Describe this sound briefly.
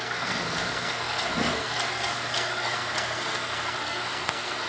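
Small engine of a motorized power sprayer running steadily at a constant speed, pumping termiticide through a hose to a soil-injection rod.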